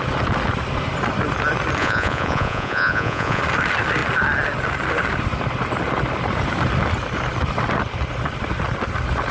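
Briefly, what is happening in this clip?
Motorcycle engine running steadily at road speed, with wind rushing over the microphone.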